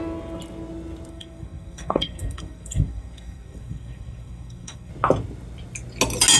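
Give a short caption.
A metal spoon clinking against a small glass bowl. There are a few scattered taps.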